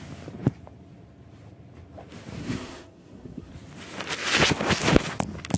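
Handling noise from the filming phone being grabbed and moved about: rustling with sharp knocks, loudest in a stretch of rubbing and bumping near the end.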